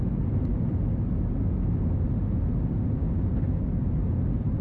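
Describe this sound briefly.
Jet airliner engines running at takeoff thrust, heard inside the cabin as a steady, loud rush through the takeoff roll, liftoff and initial climb.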